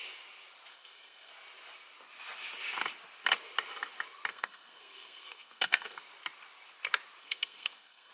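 A crinkled scarf being handled and spread over a mannequin: soft fabric rustling, with two runs of sharp clicks and crackles, the first about three seconds in and the second about six seconds in.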